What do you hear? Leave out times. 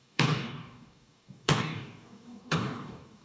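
A basketball striking the rim on a missed free throw.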